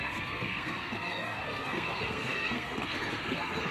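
A large flock of gulls calling all at once, a dense, unbroken chorus of overlapping cries from birds feeding on washed-up anchovies.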